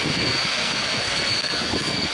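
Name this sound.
train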